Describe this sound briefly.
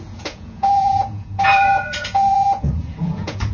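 Tram warning signals in the driver's cab at a stop.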